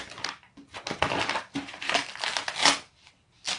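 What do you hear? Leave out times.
Brown paper packaging being crinkled and torn open by hand in irregular bursts, with a few short pauses.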